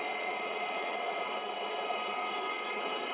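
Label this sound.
vacuum cleaner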